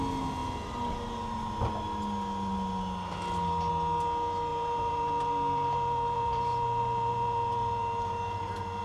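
de Havilland DHC-3 Otter seaplane's engine winding down after shutdown, its pitch falling slowly and steadily under a steady high whine, with a single click about one and a half seconds in.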